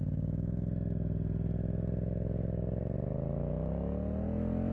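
Yamaha MT-07's parallel-twin engine through an Akrapovic 2-into-1 carbon exhaust with the baffle removed, heard from on the bike while riding. It holds a steady note for a couple of seconds, then climbs in pitch as the bike accelerates.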